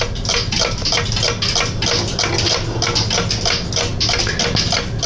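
Circa-1885 billiard clock's movement ticking with a quick, even beat, about three to four ticks a second.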